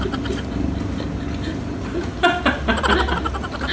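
A person laughing in short bursts, about halfway through and again near the end.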